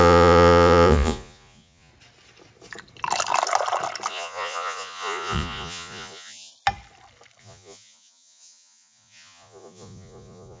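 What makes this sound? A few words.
espresso machine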